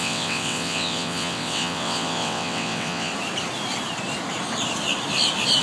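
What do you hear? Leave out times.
A large flock of starlings calling overhead.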